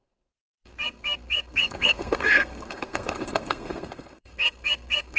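Magpie calling: starting about half a second in, a quick run of five short arched notes, about four a second, ending in one longer note; the same run starts again near the end.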